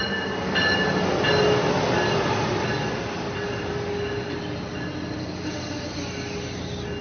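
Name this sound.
train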